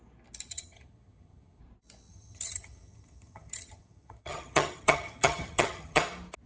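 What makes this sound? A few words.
metal parts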